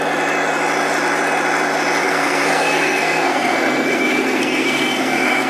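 Radio-controlled model IS-2 tank driving over dirt, giving off a steady engine-like drone that shifts pitch slightly a little over halfway through.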